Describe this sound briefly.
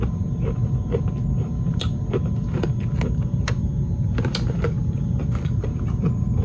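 Chewing crunchy honey-oat cereal clusters, with scattered crisp crunches over a steady low hum.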